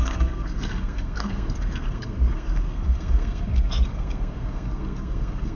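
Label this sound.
car interior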